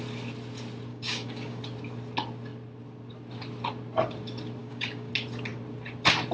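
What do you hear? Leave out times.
Clear plastic bag crinkling and papers rustling as bills are pulled out of the bag and handled, in irregular crackles and rustles. A faint steady hum lies beneath.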